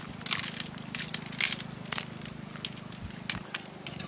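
Coarse salt crystals sprinkled by hand onto a tray of raw dressed quail, landing as irregular ticks and crackles, over a low steady hum.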